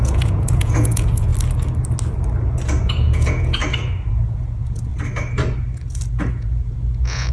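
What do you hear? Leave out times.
A parrotlet's beak tearing and crunching a dried red chili pepper: a string of small, irregular clicks and crackles.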